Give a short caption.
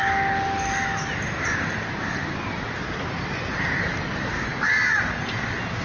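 Birds calling over and over in short calls, against steady outdoor background noise.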